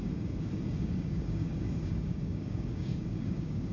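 Steady low rumble of engines and rushing air heard inside the passenger cabin of a Boeing 737 MAX airliner descending to land.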